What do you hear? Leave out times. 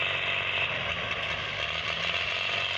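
Two Belarus tractors' diesel engines running steadily under load, hitched in tandem and straining to pull a stuck trailer heavily loaded with sugarcane.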